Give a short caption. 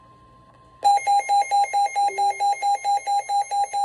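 Midland weather alert radio sounding its alarm for a tornado warning.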